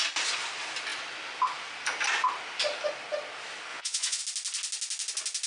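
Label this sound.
gas stove igniter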